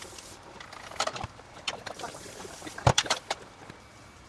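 One-handed bar clamps being squeezed tight and set against wood: a run of sharp plastic clicks and knocks, with the loudest knock about three seconds in.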